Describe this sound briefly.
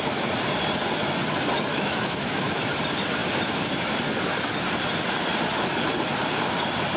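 Miniature ride-on railway train rolling along its small-gauge track, heard from one of the riding cars: a steady rolling noise from the wheels on the rails.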